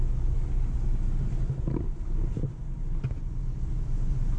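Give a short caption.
Duramax turbo-diesel V8 of the Chevrolet Express van idling, a steady low rumble.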